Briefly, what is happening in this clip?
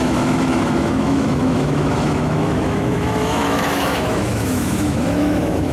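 Dirt late model race cars' V8 engines running at speed around a dirt oval, several cars on track at once, their engine notes rising and falling as they pass.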